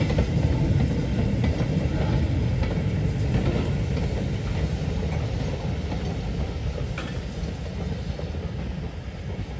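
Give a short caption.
Stroudley A1X Terrier steam tank engine and its short goods train rolling slowly past.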